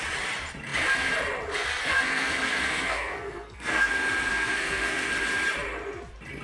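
Electric drive motors of a 1:10-scale R/C Batmobile whining as it is driven, in runs that drop out briefly about three times.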